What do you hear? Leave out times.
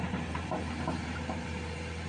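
Komatsu PC210 hydraulic excavator's diesel engine running steadily under load as it digs into a pile of broken rock, with scattered knocks and clatters of rock against the steel bucket.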